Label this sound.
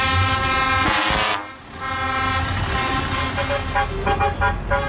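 truck horn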